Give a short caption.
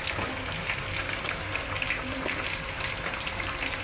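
Pre-braised (ungkep) chicken pieces deep-frying in a wok of hot oil. The bubbling oil gives a steady crackling sizzle.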